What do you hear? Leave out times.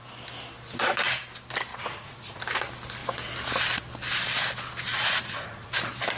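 A paper envelope being handled and cut open with small scissors: irregular rustling and crinkling of paper, with scissor snips and sharp clicks throughout.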